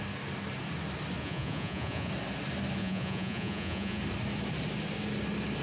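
A steady low engine drone that holds an even pitch, growing a little louder about halfway through.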